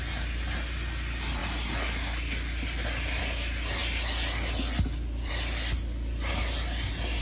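Upholstery extraction machine running while its hand wand is worked over a fabric car seat: a steady motor hum under a loud hiss of spray and suction. The hiss dips briefly twice about five and a half seconds in.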